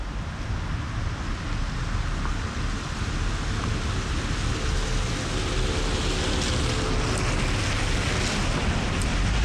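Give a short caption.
Wind rumbling on the microphone over the hiss of tyres on wet pavement as a car drives along a rain-soaked street.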